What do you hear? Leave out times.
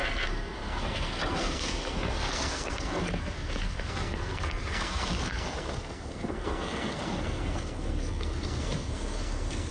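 Wind rumbling on the microphone over choppy water splashing against the boat, with a hooked tarpon thrashing at the surface alongside.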